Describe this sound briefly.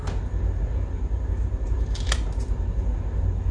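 Stationery handled during journaling.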